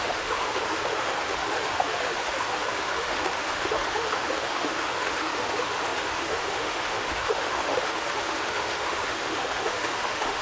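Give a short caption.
Steady, even rushing of a stream, with no breaks or changes in level.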